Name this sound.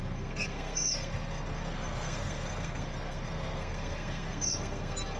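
dump truck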